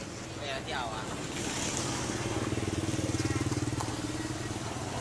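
A motorcycle engine passing on the street, growing louder to a peak about three and a half seconds in and then fading, with brief voices in the background.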